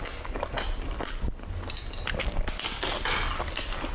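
A person chewing a pan-fried pork bun close to a clip-on microphone: irregular wet clicks and small crunches, several a second.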